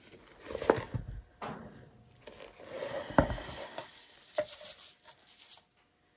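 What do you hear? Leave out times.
Gloved hands tilting and shifting a canvas board on a plastic-covered work surface: irregular scrapes, rustles and knocks.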